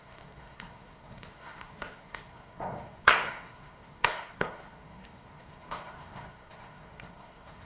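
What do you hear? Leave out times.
Wood logs burning in an open fireplace, crackling and popping irregularly over a low hiss.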